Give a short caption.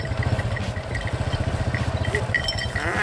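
Small motorcycle engine running steadily as a makeshift water pump drive.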